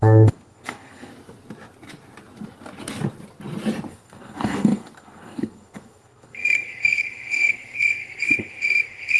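Cricket chirping, one steady high chirp about twice a second, starting abruptly about six seconds in. Before it, only faint rustling and soft taps.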